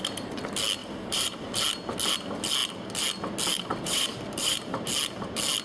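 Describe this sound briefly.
Ratchet wrench clicking as the air-chamber bolts of a piston pump are tightened, one short run of clicks per swing of the handle.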